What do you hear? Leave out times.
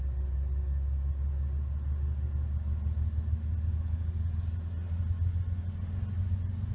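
MBTA HSP46 diesel locomotive's engine rumbling with a deep hum as it moves a commuter train away.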